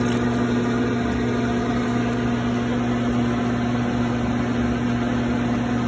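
Electric potter's wheel motor running at a steady speed, a constant hum.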